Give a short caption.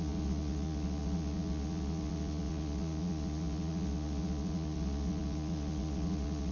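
Steady electrical hum with a layer of hiss, unchanging, with no other sound standing out.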